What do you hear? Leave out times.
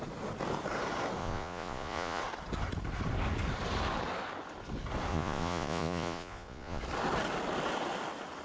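Skis sliding and hissing over snow with wind rushing on the microphone during a downhill run.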